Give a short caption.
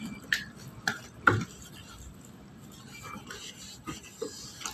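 A damp cloth wiping a dried face mask off the skin.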